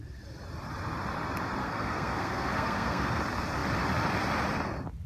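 A long steady breath blown through a hollowed dead pokeweed stalk onto hardwood charcoal coals to fan them hotter, heard as a rushing hiss. It builds over the first second and stops abruptly about five seconds in.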